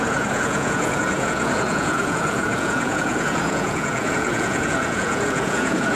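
Steady, even din of an exhibition hall while a model diesel locomotive runs past on the layout. No single knock or event stands out.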